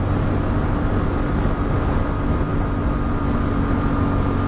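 CFMOTO 450MT's parallel-twin engine running at a steady cruising speed of about 100 km/h, an even drone over wind and road rush.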